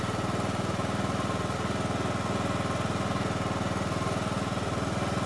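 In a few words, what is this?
lawn tractor engine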